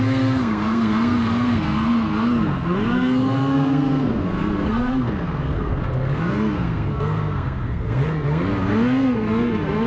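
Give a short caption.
Ski-Doo Freeride 146 snowmobile's 850 two-stroke engine being revved up and down over and over under throttle.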